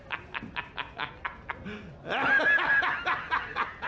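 A man laughing hard in short, rapid 'ha's, about four a second, breaking into a louder, fuller laugh a little past halfway and then back to the quick 'ha's.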